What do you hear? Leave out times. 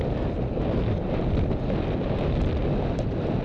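Wind buffeting a helmet-mounted camera microphone as the horse is ridden at speed across open ground, a steady low rumble with faint scattered ticks above it.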